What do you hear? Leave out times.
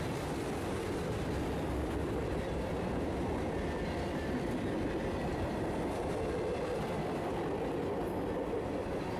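Freight train's tank cars and covered hoppers rolling past close by: a steady loud rumble of steel wheels on the rails, clattering over the rail joints.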